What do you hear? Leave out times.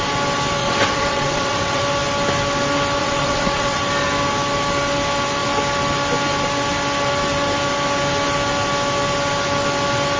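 Steady cockpit noise inside a KC-135R Stratotanker on the ground: an even rushing hiss with a constant hum of several tones from the aircraft's machinery and air systems, and a couple of faint clicks.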